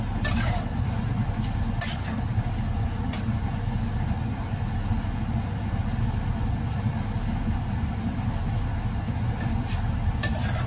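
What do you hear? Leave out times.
Metal spatula stirring chicken intestines in boiling water in a wok, with a few sharp clinks and scrapes against the pan.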